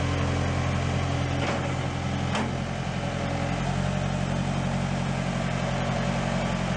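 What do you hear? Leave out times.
2008 Case 580 Super M Series 3 backhoe's Fiat four-cylinder turbo diesel running while the loader and backhoe arms are worked.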